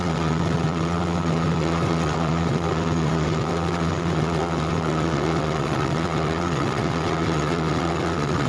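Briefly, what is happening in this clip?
Steady, unbroken hum of an electric motor driving a coconut processing machine, running without load changes.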